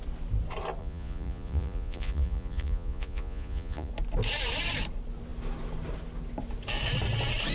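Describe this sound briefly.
Cordless drill running in several short bursts, each with a high motor whine, as it drives screws and bores holes into a wooden packer on a boat's frame.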